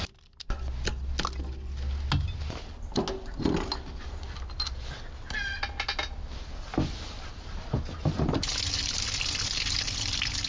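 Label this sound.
power tool, water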